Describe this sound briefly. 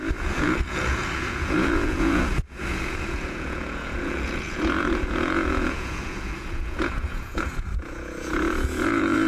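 2013 Honda CRF450R's single-cylinder four-stroke engine at racing speed, revving up and backing off over and over as the throttle opens and closes, heard from the bike's onboard camera with wind rush.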